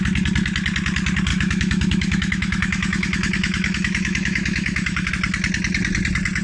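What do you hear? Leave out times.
An engine running steadily at an even speed.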